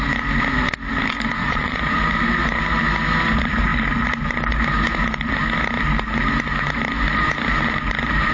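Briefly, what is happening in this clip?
Modified production speedway car's engine running hard under race load, heard loud and steady from inside the cockpit.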